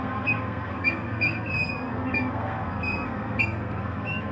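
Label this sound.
freight train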